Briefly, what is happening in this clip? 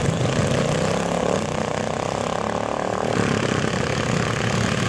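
Several racing garden tractors' small engines running hard around a dirt track, the engine note shifting and the sound swelling a little as the machines pass.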